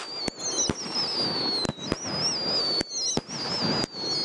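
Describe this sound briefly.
Fireworks going off.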